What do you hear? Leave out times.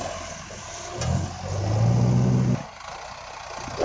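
Mahindra Arjun 555 DI tractor's diesel engine running under load as it pulls a trolley heaped with sand.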